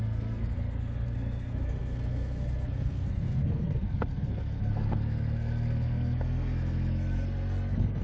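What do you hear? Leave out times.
Motorcycle engine running steadily under way, with wind buffeting the microphone.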